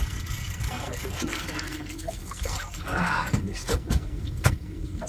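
Sea water lapping and trickling against the hull of a small fishing boat over a low steady rumble of wind on the microphone. A few faint clicks come from the fishing reel as the line is wound in.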